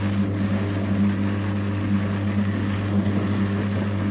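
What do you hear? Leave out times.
Louet Drum Carder Electric XL running with a steady low motor hum as its drums turn, carding wool fed in by hand.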